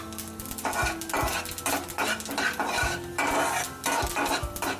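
A slotted metal spatula stirs and scrapes in a metal kadai while oil sizzles around mustard seeds, urad dal and dried red chillies, with many sharp crackles and clicks from the frying seeds.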